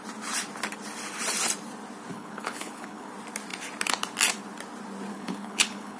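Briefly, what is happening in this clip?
Clear plastic blister packaging being opened by hand, with irregular crinkling and sharp crackles and clicks as a folding knife is pulled from its plastic sleeve.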